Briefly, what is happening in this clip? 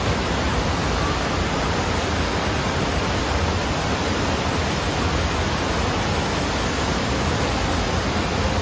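Indoor standing-wave surf machine: a thin sheet of pumped water rushing steadily up the sloped riding surface, a loud, even, unbroken roar of water.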